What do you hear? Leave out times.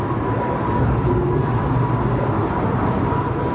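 Dark-ride car running along its rail track: a steady, noisy rumble with a thin, steady high tone over it.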